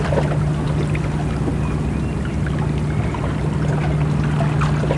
Sounds of the sea from the rock jetty. Here the mics were on the rocks, so the sound from above and below are almost equal in volume and harder to tell where one ends and another begins.
(zoom H4n internal mics)
Villefranche-sur-Mer, France, March 2015